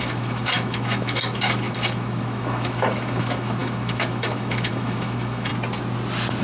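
Irregular light clicks and ticks of small steel hardware, a nut, bolt and washer, knocking against the steel suspension link as they are fitted by hand at the link's pivot, over a steady low hum.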